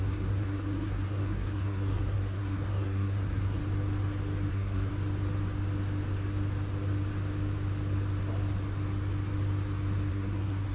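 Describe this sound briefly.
Steady low electrical hum of running workshop equipment.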